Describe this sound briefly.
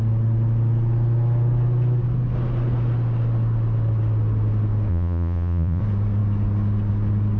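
Turbocharged inline-four of a modified Mitsubishi Lancer Evolution VIII droning steadily at cruising speed, heard from inside the cabin.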